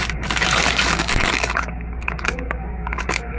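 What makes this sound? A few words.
handling noise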